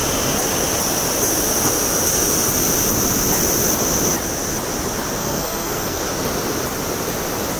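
Steady hissing noise with a thin high whine in it. It starts abruptly and eases slightly about four and a half seconds in.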